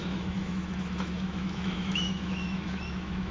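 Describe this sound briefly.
Box truck's engine running steadily at low speed as the truck creeps along a rocky dirt trail, with a few sharp clicks over the engine's hum.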